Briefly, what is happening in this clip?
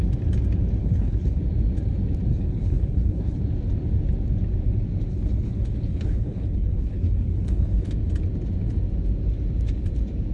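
Cabin noise of an Airbus A320-family airliner on its landing roll: a heavy, steady low rumble from the wheels on the runway and the engines.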